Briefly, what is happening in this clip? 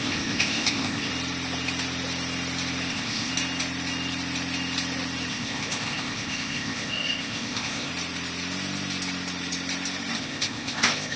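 Mini excavator's diesel engine running steadily as it digs.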